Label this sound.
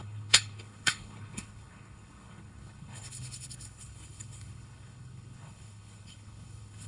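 handling noise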